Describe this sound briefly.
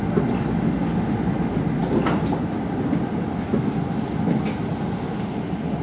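Kintetsu Ikoma Line electric commuter train running along the track, heard from inside the cab: a steady rumble of wheels and running gear.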